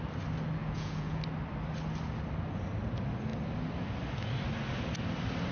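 Steady low rumble of road traffic, with a handful of short, light ticks scattered through it.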